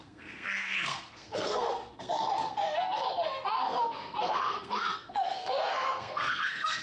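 A toddler laughing hard: a long run of short, high-pitched bursts of laughter with hardly a pause.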